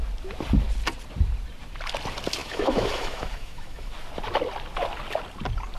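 Water splashing and sloshing at a bass boat's side, with low thumps on the deck, as a bass hooked on a topwater frog is fought to the boat. A bird chirps rapidly near the end.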